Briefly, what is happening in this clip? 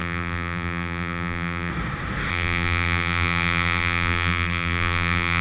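Wind rushing over the microphone of a GoPro carried in paraglider flight.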